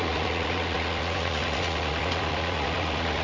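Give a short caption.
Moffett truck-mounted forklift's engine running steadily while it manoeuvres and works its forks.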